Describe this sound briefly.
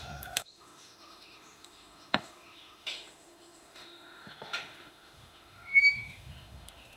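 Metal spoon and knife clicking and tapping against a wooden chopping board as pastry is filled and cut, in scattered sharp knocks. Birds chirp in the background.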